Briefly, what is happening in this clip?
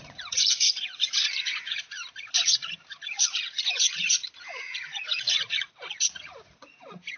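A flock of budgerigars chattering and warbling, with many sharp chirps and squawks mixed in. It comes in bursts with brief pauses between them.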